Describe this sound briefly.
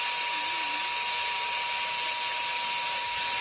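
Small vacuum cleaner running steadily with a high-pitched whine and hiss, its dusting brush sweeping dust from a plastic bathroom exhaust-fan grille.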